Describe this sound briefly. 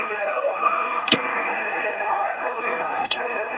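Drake R8 shortwave receiver playing a 5.696 MHz HF voice channel with no one transmitting: a steady hiss of static, narrow and muffled.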